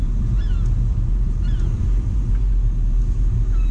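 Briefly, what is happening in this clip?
A car driving slowly, heard from inside the cabin: a steady low engine and tyre rumble.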